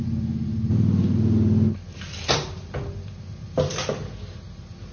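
Plastic cup-sealing machine running: a steady motor hum that stops about two seconds in, then a few sharp knocks and clicks from the machine as it finishes sealing the lid film onto the cup.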